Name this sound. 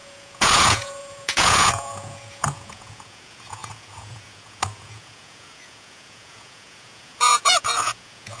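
shotgun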